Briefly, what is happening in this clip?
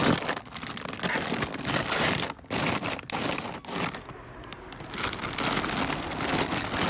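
Plastic chip and snack bags crinkling as they are handled and pushed onto pantry shelves, loud and close, with many short breaks.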